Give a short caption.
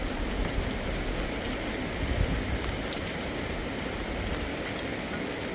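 Steady rain falling, with many scattered sharp ticks of single drops striking nearby, and now and then a low rumble.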